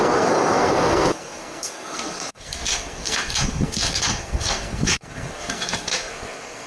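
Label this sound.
water; knife chopping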